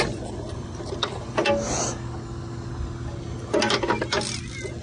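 Socket-wrench ratchet clicking and clinking on a bolt: a few separate metallic clicks, then a quick run of clicks a little under four seconds in.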